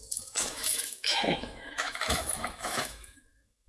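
Beads and costume jewelry clicking and clinking together as a heavy three-strand bead necklace and the pile around it are handled, in a string of short, light rattles.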